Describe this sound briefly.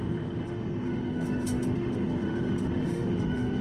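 Boeing 737 MAX jet airliner engines running steadily: a constant hum and rush with several held whining tones, and a few faint clicks.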